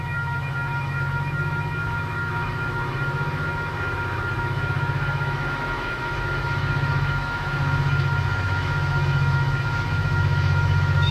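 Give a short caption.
KiwiRail DFT and DXB class diesel-electric locomotives working hard under a maximum-weight train on a steep grade, their low engine rumble building steadily as they approach.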